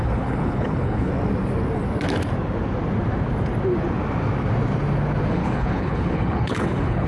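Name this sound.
traffic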